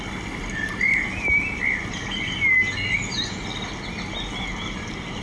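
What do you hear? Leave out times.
Birds chirping.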